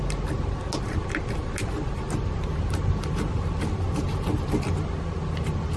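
Clear slime mixed with glitter and sequins being stirred and pressed with a plastic spoon, giving a continuous run of small sticky clicks and pops. Three sharper clicks come close together about a half to one and a half seconds in.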